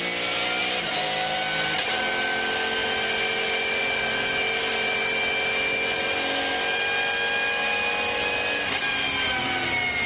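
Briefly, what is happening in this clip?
Porsche 911 GT3 Cup race car's flat-six engine heard from inside the cockpit, revving hard through the gears: the pitch climbs in each gear and drops abruptly at each shift.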